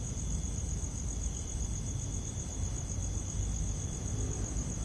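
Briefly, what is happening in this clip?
Steady insect chorus of high-pitched trilling, with a fainter steady tone lower down.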